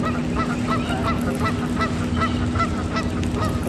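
A bird honking in a quick run of about a dozen short calls, roughly three a second, over a steady low hum that stops near the end.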